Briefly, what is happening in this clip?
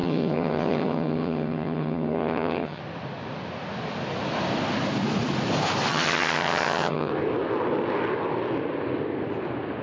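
Sukhoi twin-engine military jets. First a jet's engines run at ground idle with a whine of several steady high tones.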